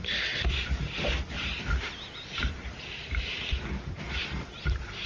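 Wooden rolling pin rolling out bread dough on a floured silicone mat: repeated soft swishing strokes, roughly one a second, with a few dull knocks of the pin and hands on the board.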